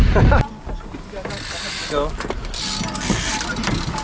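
Steady low rumble on the action camera's microphone while riding up a drag lift, cutting off abruptly about half a second in. After that come quieter scattered light mechanical clicks and rattles from mountain bikes being handled at a trail start, with a short voice near the middle.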